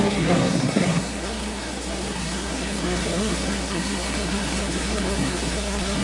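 A church congregation rising from the pews: a faint rustle and shuffle, busiest in the first second, over a steady low electrical hum and hiss.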